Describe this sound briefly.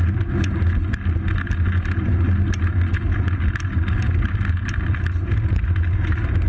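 Steady, loud rumble of wind and road vibration picked up by a seat-post-mounted GoPro on a moving road bicycle, unchanging throughout.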